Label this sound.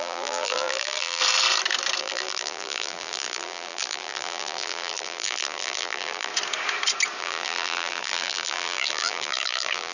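ratchet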